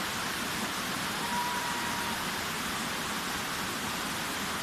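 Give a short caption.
A waterfall cascading down sloping rock slabs, a steady, unbroken rush of water.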